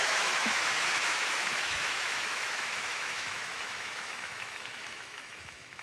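A large audience applauding, the applause dying away steadily until only a few scattered claps remain near the end.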